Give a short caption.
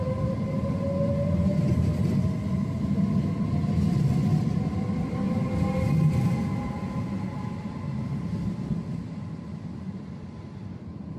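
Trenitalia Pop electric train pulling out of an underground station: its traction motors whine, rising in pitch as it gathers speed, over a loud rumble of wheels that fades as it goes into the tunnel.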